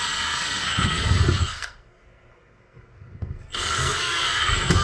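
Cordless drill with a twist bit boring through the plastic lid of a hard rifle case, whining steadily in two runs. The first stops about two seconds in; the second starts just under four seconds in.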